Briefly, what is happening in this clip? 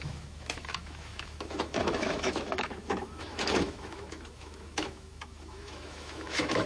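Irregular light taps, clicks and rustles, as of a pencil and paper being handled at a desk, over a faint steady low hum.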